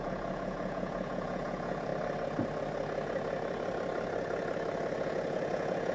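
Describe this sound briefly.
BMW 7 Series engine idling steadily while the car is moved by remote-control parking from the Display Key.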